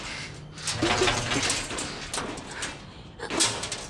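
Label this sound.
gate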